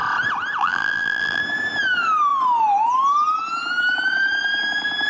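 Police car siren: a few quick yelps, then a wail that holds high, falls for about a second and rises slowly again, cutting off suddenly at the end.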